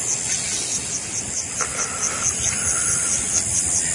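Insects chirping in a steady train of short, high-pitched pulses, about four a second, over a low steady rumble.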